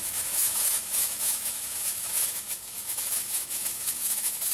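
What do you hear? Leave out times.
Crinkly metallic foil sheet rustling and crackling continuously as Pyrenean Shepherd puppies wrestle and roll on it.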